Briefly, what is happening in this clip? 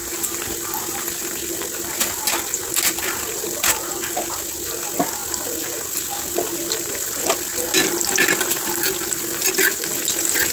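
Batter-coated mushroom chop deep-frying in hot oil in a kadai: a steady sizzle with small crackling pops.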